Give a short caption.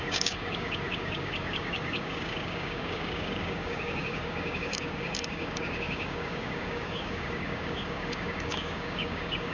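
Norfolk Southern diesel locomotive idling with a low, steady hum, while a bird sings long runs of quick repeated chirps over it.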